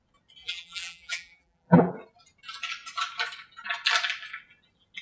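Scissors snipping open a small plastic packet, then a single thump as the scissors are set down on the bench mat about two seconds in, followed by the crackle of the plastic packet being handled and opened.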